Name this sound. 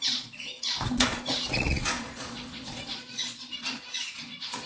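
canary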